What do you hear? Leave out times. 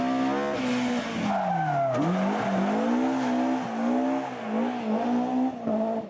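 Rally cars driven hard through bends.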